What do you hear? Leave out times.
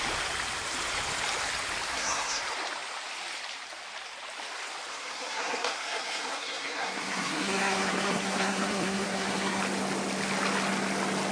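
Lakeside outdoor ambience.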